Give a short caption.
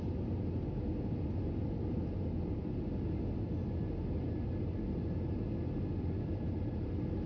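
Steady cabin noise of an Airbus A321-211 in cruise: the even low rumble of airflow and its CFM56 engines, with a faint steady high whine running through it.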